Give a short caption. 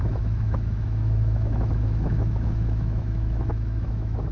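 Small outboard motor running steadily under way, driving a wooden canoe through the water.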